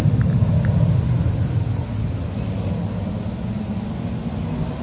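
BAe 146 four-engined jet airliner's engines heard as a low rumble that eases off about one and a half seconds in.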